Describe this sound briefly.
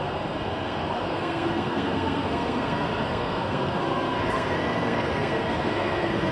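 An E7/W7-series Shinkansen train pulls out of the platform, its cars passing with a steady rush of noise and a motor whine that slowly rises in pitch as it gathers speed.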